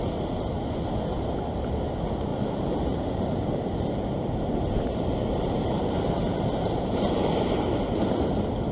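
Ocean surf breaking and washing over a rock shelf, a steady rush that swells a little about seven and a half seconds in.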